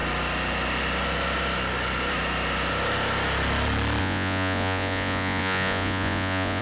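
Honda Varadero motorcycle engine under way, the revs climbing for a couple of seconds, a short break in the engine note about five and a half seconds in, then pulling again, over steady wind rush.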